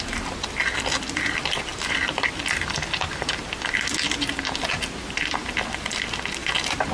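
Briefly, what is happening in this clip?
Cat chewing and crunching a raw chicken head and raw meat.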